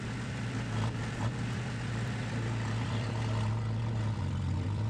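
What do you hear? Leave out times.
Crawler dozer's diesel engine running steadily under load, heard from inside the cab.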